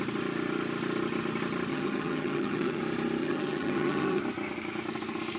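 Small sport motorcycle's engine running at a low, steady speed as the bike pulls away slowly, the revs rising slightly and then dropping about four seconds in.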